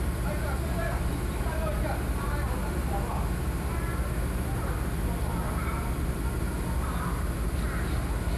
Gongliao Station, 貢寮區貢寮里 New Taipei City - In the station platform
In the station platform
Rode NT4+Zoom H4n